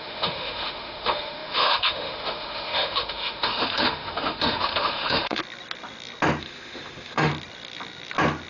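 Knocking on a front door: three sharp raps about halfway in, then three slower, duller knocks about a second apart. Faint scuffing comes before the first knocks.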